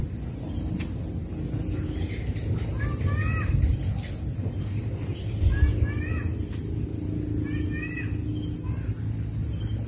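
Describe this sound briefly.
Night insects calling.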